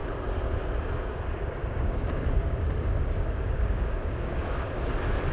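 Steady running noise of a vehicle travelling on an asphalt road: a constant low rumble with a faint engine hum and no sudden changes.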